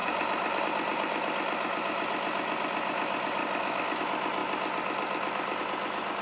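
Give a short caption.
John Deere 4010's 6.2-litre six-cylinder diesel engine idling steadily, with an even, fine-grained pulse.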